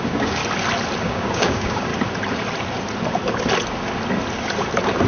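Oar strokes in water as a small boat is rowed: splashing and trickling, with a stroke about every two seconds.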